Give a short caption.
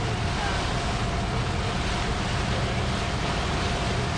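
Boat under way at speed: a steady, deep mix of the motor running, the wake churning behind the stern and wind buffeting the microphone, with a faint steady whine above it.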